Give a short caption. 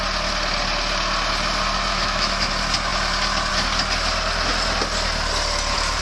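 Massey Ferguson 385 tractor's diesel engine running steadily under heavy load while it pulls an overloaded trolley of sugarcane.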